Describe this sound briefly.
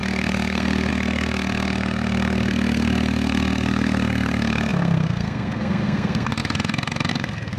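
Garden tractor engine running steadily at high speed under load as it pulls a weight-transfer sled.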